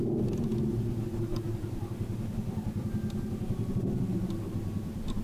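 A motor vehicle engine running close by: a steady, pulsing low rumble that starts suddenly and continues throughout, with a few faint light clicks over it.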